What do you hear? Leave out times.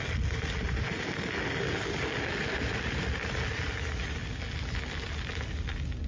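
Tyres of a Loomo self-balancing transporter rolling over a gravel path: a steady crunching crackle. Wind rumbles on the microphone.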